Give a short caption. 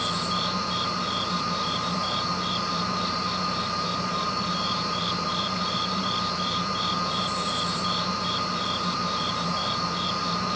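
A steady looping ambient bed: a low hum and a steady high tone under a fast, even pulsing trill.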